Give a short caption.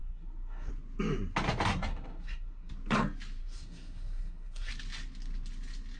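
Hard plastic knocks and clatter as a reverse osmosis filter housing and cartridge are handled.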